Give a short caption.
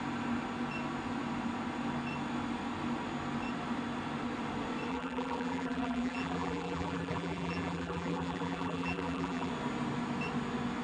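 Steady electrical hum of a 25 kW induction heater running on the foot pedal, heating rivets in a crucible inside its coil.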